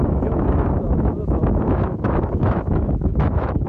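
Wind blowing across the phone's microphone: a loud, gusting low noise that buffets the mic throughout.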